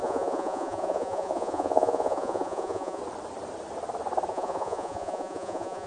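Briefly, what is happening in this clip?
Mitsubishi F-2's F110 turbofan running at low power as the jet taxis after landing: a steady, rough rumble that swells and fades in slow waves.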